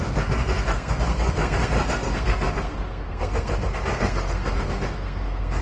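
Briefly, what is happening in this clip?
Diesel locomotives rumbling past.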